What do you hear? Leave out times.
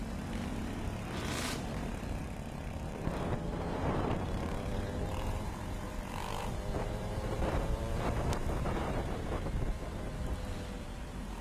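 Small gas engine of a stand-up scooter running under way, its pitch rising and falling with the throttle, over a steady low rumble. Brief gusts of wind noise hit the microphone several times.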